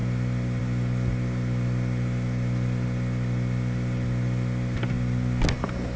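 Steady electrical hum with several even overtones and light hiss, picked up by the recording microphone. Two sharp clicks sound near the end, about half a second apart.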